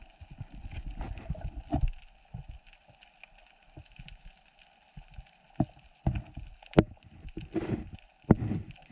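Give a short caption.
Underwater sound picked up by a diver's camera: irregular muffled thumps and knocks of water movement, with many scattered sharp clicks over a faint steady hiss.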